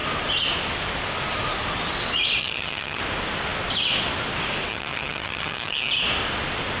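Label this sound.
bird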